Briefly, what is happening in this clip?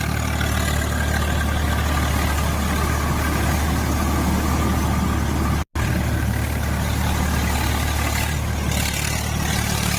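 Swaraj 855 FE tractor's three-cylinder diesel engine running steadily under load while its rotavator churns through flooded paddy mud and water.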